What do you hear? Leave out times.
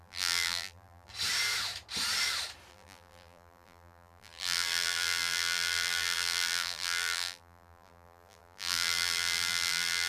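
Cordless drill driving a long, thin bit into a guitar body to bore the wire channel: a few short trigger blips.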